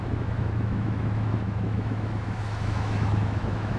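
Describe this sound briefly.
Subaru EJ20 flat-four engine with its catalytic converter removed and a Fujitsubo exhaust box, heard from inside the car while driving through a road tunnel, over steady road and wind noise.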